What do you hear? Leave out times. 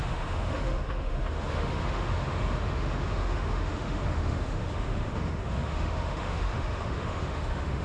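Semi truck's diesel engine running at low revs with a steady rumble as the tractor slowly backs a trailer into a loading dock.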